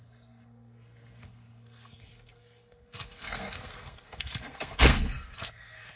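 Rustling and a few clicks as someone climbs in, then a single heavy thunk about four and a half seconds in: the door of a BMW 1 Series coupe being shut.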